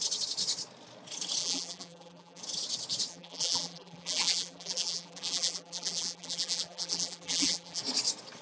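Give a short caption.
Small hobby servos whirring in dozens of short bursts as they drive a flying wing's elevons back toward level each time the wing is tilted: an accelerometer-based auto-horizon correcting the wing's attitude.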